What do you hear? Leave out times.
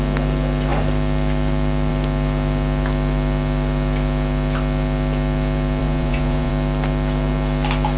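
Steady low electrical hum with several even tones, and a few faint clicks.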